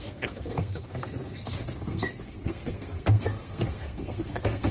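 Irregular scuffs and knocks of footsteps on walkway steps, mixed with the rub of a handheld phone, with one louder thump a little past halfway, over a steady low rumble.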